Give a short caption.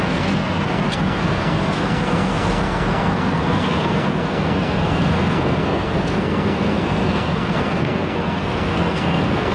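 Heavy diesel machinery, excavators clearing demolition rubble, running steadily with a deep continuous rumble and some clatter.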